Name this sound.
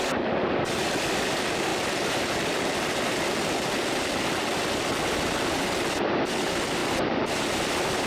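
firecrackers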